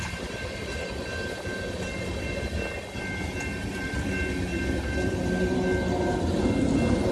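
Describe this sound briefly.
Freight train of tank cars and boxcars rolling through a grade crossing: steel wheels rumbling and clacking over the rails, with a few steady high tones over the first two-thirds.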